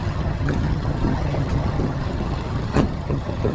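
Steady rumble of a boat running over the water, with a single knock about two and a half seconds in.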